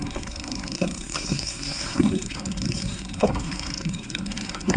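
Hobie Outback fishing kayak on the water: a steady low rumble of wind and water on the microphone, with a few scattered knocks against the plastic hull.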